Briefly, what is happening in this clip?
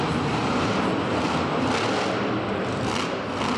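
Monster truck engine running loud and revving hard under throttle, its pitch rising and falling as the truck drives and lifts across the dirt.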